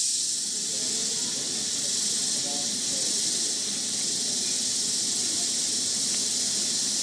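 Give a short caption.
Rain-forest insect chorus.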